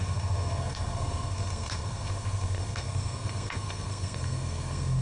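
Small single-serve powder packet being torn open and handled: a few sharp, separate crackles of the packaging, about five in all, over a low steady hum.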